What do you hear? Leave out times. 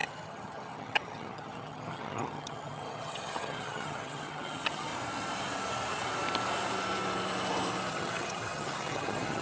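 Radio-controlled model airplane flying at a distance, its motor a faint whine that dips and rises in pitch as it passes, over a steady low hum. A few sharp clicks stand out above it.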